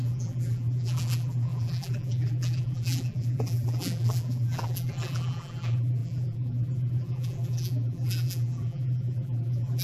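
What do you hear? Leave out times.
Box packaging and a plastic-wrapped gimbal being handled and pulled out.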